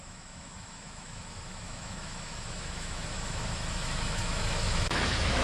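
Hyundai Porter light truck driving up and passing close by on a narrow paved lane: engine and tyre noise growing steadily louder, loudest as it goes past near the end.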